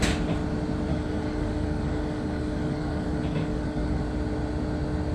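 Steady hum inside an electric bus's passenger cabin, a constant droning tone over a low rumble, with one short sharp click about a quarter second in.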